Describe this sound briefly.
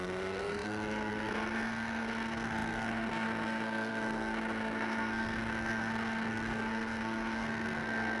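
An RC model airplane's motor and propeller running steadily, heard from a camera on board the plane.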